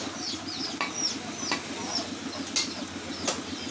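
Butcher's cleaver chopping beef on a wooden log block: about five sharp chops, roughly one a second.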